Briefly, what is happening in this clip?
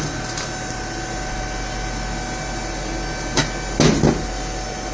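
Sharp clinks of machined steel lathe-chuck parts being handled and set down on a concrete floor.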